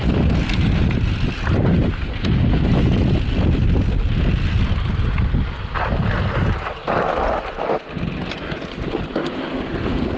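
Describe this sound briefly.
2016 Intense Spider 275c mountain bike descending a loose dirt trail at speed: wind rushing over the action camera's microphone and tyres rolling on dirt.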